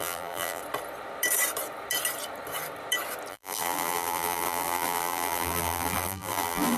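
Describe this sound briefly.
A metal spoon stirring wet sugar in an enamel pot, grating with a few sharp clinks against the pot.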